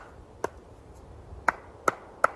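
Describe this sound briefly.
Two split firewood logs knocked together to shake off the snow: eight sharp wooden knocks, each with a short ringing tone.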